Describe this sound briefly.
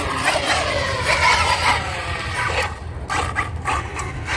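Electric RC monster truck's motor whining as it drives over the concrete, the pitch rising and falling repeatedly with the throttle.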